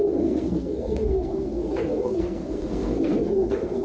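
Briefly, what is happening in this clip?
A flock of Körös tumbler pigeon cocks cooing continuously, many voices overlapping without a break.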